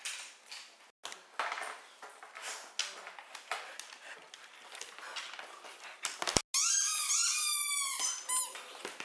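Siberian huskies chewing on squeaky bottle-shaped dog toys: scattered crackly chewing and mouthing sounds, then about seven seconds in a quick run of repeated squeaks from the toy.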